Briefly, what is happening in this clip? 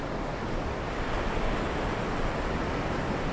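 Atlantic surf breaking continuously on a sandy beach: a steady wash of waves that swells and eases slowly.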